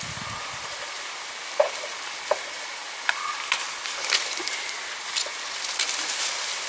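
Crickets trilling steadily in the background, with several sharp snips of hand pruning shears cutting plant stems, the loudest in the second half.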